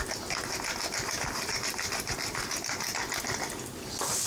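Pepper mill grinding over a plate: a stream of rapid, irregular small clicks. About four seconds in, rapeseed oil and butter in a frying pan start sizzling, suddenly and louder.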